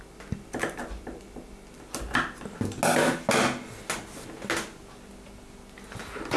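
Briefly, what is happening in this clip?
Hand-held immersion blender running in a bucket of tomato and cream-cheese mixture, with a steady motor hum.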